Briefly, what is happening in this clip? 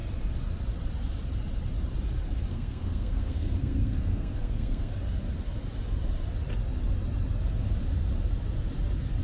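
Steady low rumble of outdoor street ambience, with no distinct events standing out.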